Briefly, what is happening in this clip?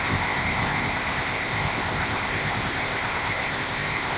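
Rushing mountain stream tumbling over rocks: a steady, even noise.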